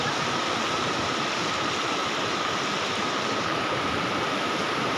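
Fast-flowing muddy floodwater rushing through a village street, a loud, steady, unbroken rush of water.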